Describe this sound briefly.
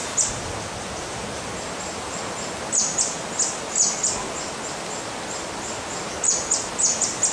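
Outdoor tropical ambience.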